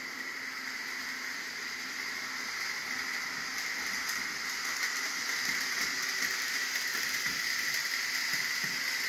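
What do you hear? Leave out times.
HO-scale model train locomotive running in reverse on its track, its small electric motor and gears giving a steady whine.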